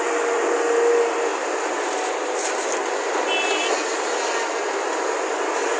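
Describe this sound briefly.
Hyundai crawler excavator's diesel engine and hydraulics running steadily under load as it digs and swings a bucket of soil.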